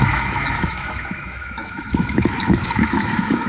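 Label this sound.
underwater rushing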